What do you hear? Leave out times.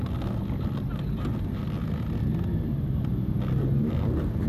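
Motorcycle engines as riders pull away and pass one after another at low speed, with other bikes running in the background.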